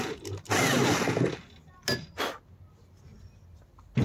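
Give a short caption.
Electric drill with a 10 mm metal twist bit boring through an oak dowel.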